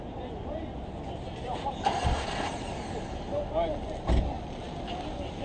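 Street ambience: road traffic running steadily with distant voices, and two short low thumps about two and four seconds in.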